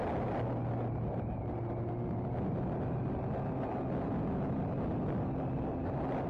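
Kawasaki ZX-10R Ninja's inline-four engine running at a steady cruise, with heavy wind buffeting on the microphone.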